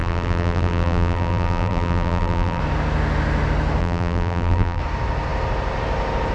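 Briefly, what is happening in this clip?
Dump truck engine running steadily with a low drone and a thin whine above it.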